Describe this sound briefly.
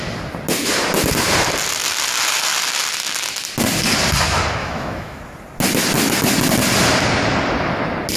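Fireworks going off.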